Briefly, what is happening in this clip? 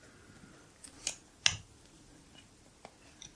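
A few light metallic clicks and taps as a hex key and the steel Schaublin 102 compound slide are handled.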